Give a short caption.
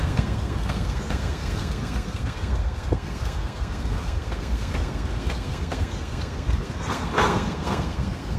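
Freight train cars, boxcars and covered hoppers, rolling past at low speed: a steady rumble of steel wheels on rail with clickety-clack over the joints.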